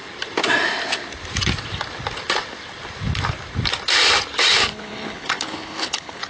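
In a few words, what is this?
cordless screwdriver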